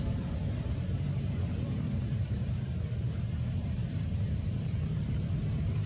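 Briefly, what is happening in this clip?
Steady low rumbling noise.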